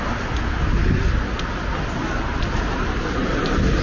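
City street ambience beside a multi-lane road: a steady traffic hum with low rumbles swelling about a second in and again near the end.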